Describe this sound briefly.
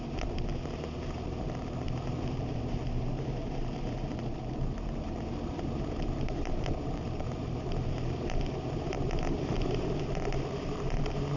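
Motorcycle engine running at road speed, its note rising and falling with the throttle, with frequent sharp clicks and rattles over it.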